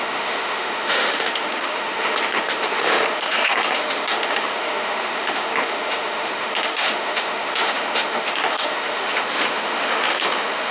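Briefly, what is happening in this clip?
Motorised spinning butterfly cat toy (a flower base whirling a butterfly on a wire) running.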